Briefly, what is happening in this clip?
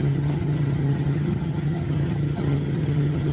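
Steady low rumble of jet engines and rushing airflow heard inside the cabin of a Boeing 787 Dreamliner in flight.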